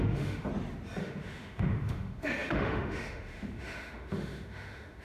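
Feet landing hard on a plyo box: a loud thud right at the start, two more about one and a half and two and a half seconds in, and a fainter knock a little later.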